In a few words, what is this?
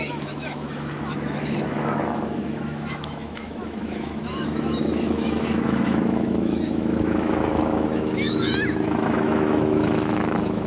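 engine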